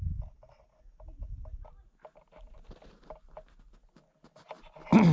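Footsteps crunching on packed snow, about three steps a second through the second half. Earlier there are two low rumbles of wind buffeting the microphone. Near the end a loud, brief sound slides sharply down in pitch.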